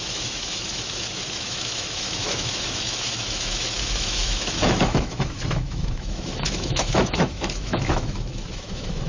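Rain and road spray hitting a car's windshield, with tyre noise on a wet highway, heard inside the car. From about four and a half seconds in it grows louder, with a run of irregular splashes as spray from a truck alongside hits the glass.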